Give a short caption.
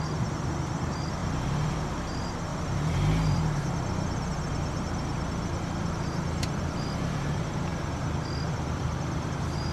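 Outdoor ambience.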